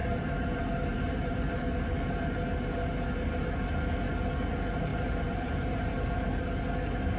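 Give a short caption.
Passenger ferry under way: its engines running with a steady, loud hum, over a constant rush of wind and water.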